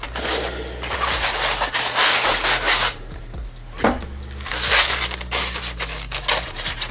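A small cardboard product box being opened and handled by hand: rubbing and tearing sounds, with one sharp click about four seconds in.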